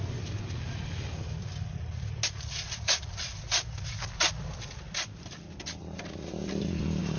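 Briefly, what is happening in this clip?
Square shovel scraping and chopping into a heap of damp sand-cement block mix.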